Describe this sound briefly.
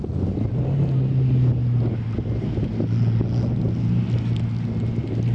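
Renault Clio competition car's engine driven hard past the microphone, with wind noise.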